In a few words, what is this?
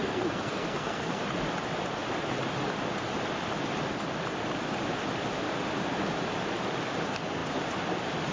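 stream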